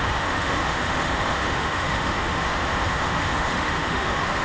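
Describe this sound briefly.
Steady, even hiss with a faint steady whine: the background noise of a webcam microphone in a quiet room.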